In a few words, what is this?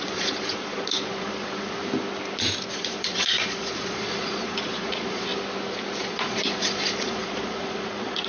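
desoldering pump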